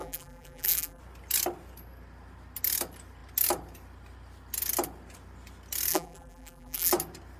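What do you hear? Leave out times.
Ratchet chain load binder being worked by hand to tighten a chain.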